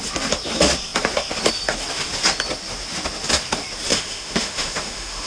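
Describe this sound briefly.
Scissors cutting into a thick cardboard shipping box: a string of irregular sharp snips and crackles of the cardboard.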